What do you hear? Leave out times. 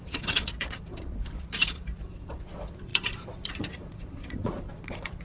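Scattered light clicks, clinks and rustles of handling.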